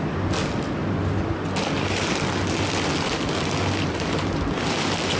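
Soft rustling of clothing and packaging as garments are handled: a light tap about half a second in, then a few seconds of rustling that fades just before the end.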